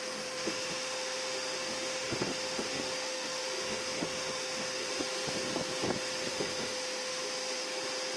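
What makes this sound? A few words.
CNC router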